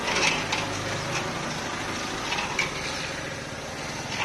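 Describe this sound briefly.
Onion vadagam deep-frying in a wok of hot oil, a steady sizzle, with a metal slotted skimmer scraping and clinking against the wok now and then as the rings are stirred.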